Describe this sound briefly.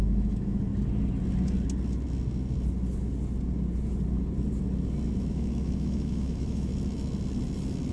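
A van's engine and tyre noise heard from inside the cab while driving.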